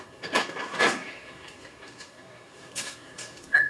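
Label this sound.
whistle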